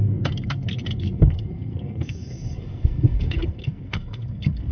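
Car driving slowly, heard from inside the cabin: a steady low road and engine rumble with scattered clicks and light rattles, a thump about one and a half seconds in and a short hiss a little after two seconds.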